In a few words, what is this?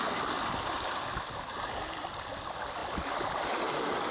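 waves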